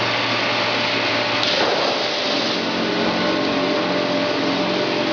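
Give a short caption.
Machinery on a grinding-ball production line running with a steady loud roar and hum.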